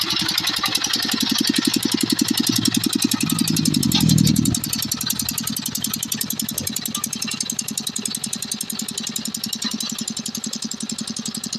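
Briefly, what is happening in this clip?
Single-cylinder diesel engine of a two-wheel hand tractor running steadily with a rapid even chug as it pulls through rice-paddy mud.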